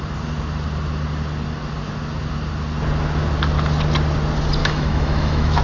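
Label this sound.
room tone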